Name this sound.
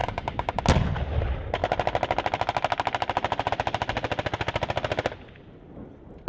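machine gun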